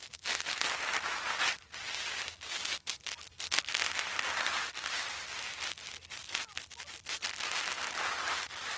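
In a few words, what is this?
phone speaker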